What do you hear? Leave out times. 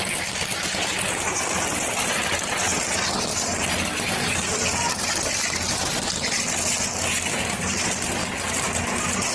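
High-pressure water spray hissing from a pressure washer's gun onto a motorcycle and wet pavement, the hiss swelling and thinning as the jet moves, over the steady hum of the washer's motor.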